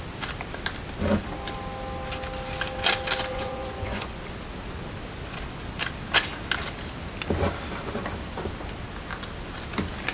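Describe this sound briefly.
Scattered light clicks and taps of handling.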